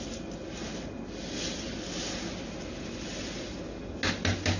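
Brown sugar sliding and hissing around inside a metal springform cake pan as it is tilted and turned to coat the buttered sides. About four seconds in, a quick run of sharp taps begins, about five a second, as the pan is knocked to shake the sugar around.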